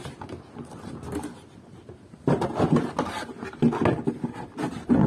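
Cardboard box being opened by hand: flaps pulled back and the box handled, with irregular rustling, scraping and light knocks that grow louder about two seconds in.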